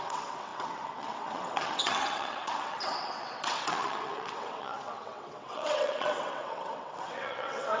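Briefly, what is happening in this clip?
Repeated sharp smacks of a small rubber handball struck by hand and hitting the wall and floor during a doubles rally, with voices talking underneath, in an echoing hall.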